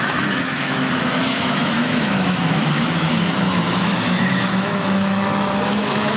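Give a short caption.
Several banger-racing cars running hard on a tarmac oval, their engines revving up and down, with tyres skidding and squealing as the cars slide and spin.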